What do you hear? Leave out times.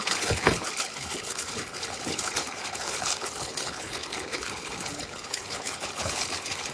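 Zwartbles lambs stampeding to a metal feed trough and eating pellets.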